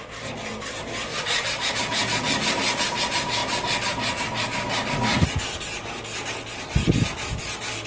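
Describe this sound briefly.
A hand-held abrasive pad scrubbing rapidly back and forth over the steel blade of a billhook, cleaning the residue off the freshly acid-etched surface. The rubbing strokes are steady and fast, easing off for a moment a few times.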